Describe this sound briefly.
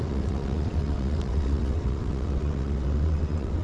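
Steady low outdoor rumble.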